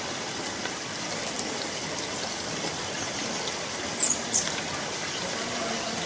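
Shallow, clear stream flowing in a steady trickle. A few short, high chirps, like small bird calls, come a little past the middle.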